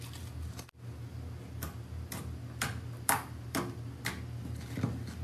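Fingers poking and pressing into glossy pink slime, giving a run of sharp wet clicks and pops about two a second from about one and a half seconds in, over a steady low hum.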